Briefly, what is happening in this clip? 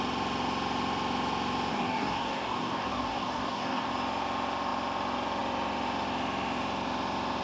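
Hoover Dynamic front-loading washing machine on its final spin, set to 1400 rpm: the motor and drum run with a steady high whine.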